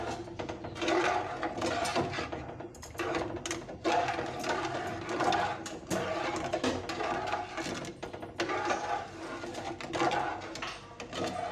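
Metal spatula stirring and scraping around an aluminium pot of thin, watery semolina halwa, in repeated strokes.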